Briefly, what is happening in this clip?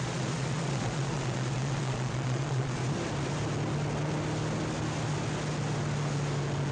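Motorbike engine running steadily at road speed, ridden to charge its battery, under heavy wind and road rush on a phone microphone.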